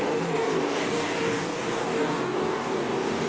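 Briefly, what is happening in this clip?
A field of 305 sprint cars' small-block V8 engines running on a dirt oval, several heard at once, their overlapping notes wavering up and down as the cars circle the track.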